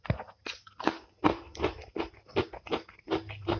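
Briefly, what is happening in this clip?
Close-miked chewing of rice and fish curry eaten by hand.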